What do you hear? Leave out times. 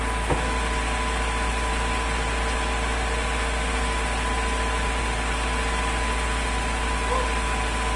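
Utility bucket truck's engine idling steadily, a low even rumble.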